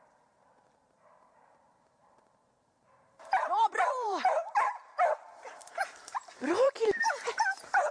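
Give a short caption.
Smålandsstövare hound baying up a tree at a treed pine marten (ståndskall), in rapid, loud yelping barks that rise and fall in pitch.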